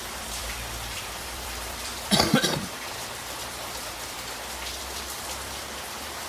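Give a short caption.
Hermetic LG refrigerator compressor (1/8 HP) running normally after being jumpered, with a low hum and a steady hiss of air pumped out through its open copper discharge tube.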